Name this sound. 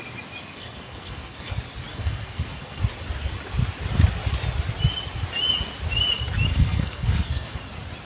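wind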